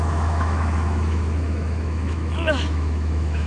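Tractor engine running, a steady low drone.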